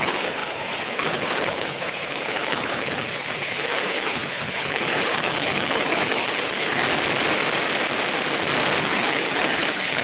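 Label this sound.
firecrackers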